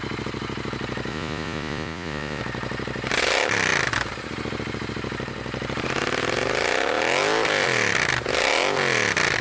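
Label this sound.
motorcycle exhaust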